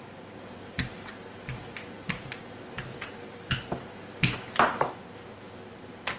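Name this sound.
kitchen utensils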